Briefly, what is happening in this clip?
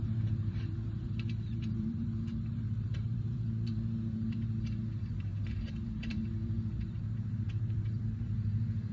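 A steady low engine hum, like a vehicle idling, runs underneath.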